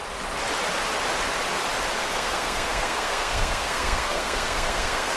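Rushing woodland stream, a steady noise of water running over rocks that fades in at the very start, with a few low rumbles about three and a half seconds in.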